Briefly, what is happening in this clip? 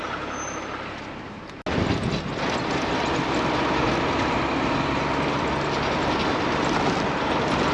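1983 ex-army Unimog U1700L truck driving on a sandy dirt track: a steady engine drone with road noise.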